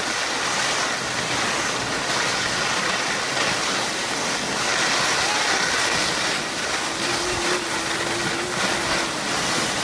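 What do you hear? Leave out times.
Skis sliding over packed snow, with wind rushing over the microphone: a steady hiss.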